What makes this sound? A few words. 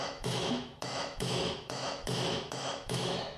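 hammer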